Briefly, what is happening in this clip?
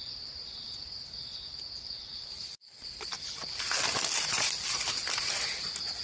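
Forest insects keep up a steady high drone.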